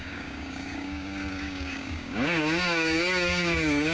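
Dirt bike engine in a motocross race, running at a low steady pitch off the throttle. About two seconds in the throttle opens and the revs jump up, then hold high with a wavering pitch. A constant low rumble of wind and track buffeting runs underneath.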